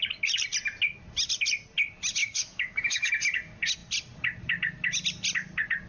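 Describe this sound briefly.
Yellow-vented bulbul (trucukan) calls in a continuous, rapid, noisy chatter, a lure recording used to attract trucukan.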